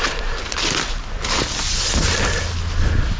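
Footsteps in wet fallen leaf litter: a few separate steps, with a stretch of rustling in the middle.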